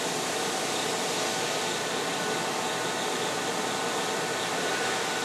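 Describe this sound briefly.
2004 Mazak VTC-250D/50 vertical machining center milling metal with a small end mill. It makes a loud, steady cutting noise with several held tones running through it.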